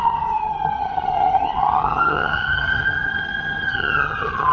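Emergency vehicle siren wailing: the pitch slides slowly down, sweeps quickly back up about two seconds in, holds high, and starts sliding down again near the end, over a steady low rumble.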